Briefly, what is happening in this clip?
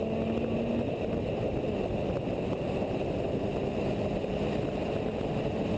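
A 1.8-litre four-cylinder Mazda MX-5 race car engine at racing speed.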